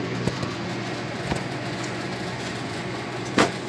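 Steady machine hum, with a couple of soft knocks and a sharper knock near the end.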